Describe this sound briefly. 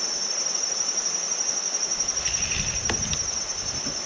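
Steady high-pitched drone of insects.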